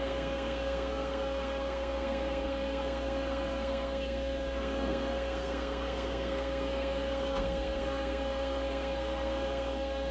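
Haas EC-500 horizontal machining center running with a steady electric whine over a low hum as its Z axis traverses.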